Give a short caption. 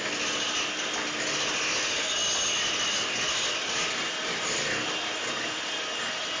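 Electric kitchen mixer running steadily with a high whine, beating a wet cake batter.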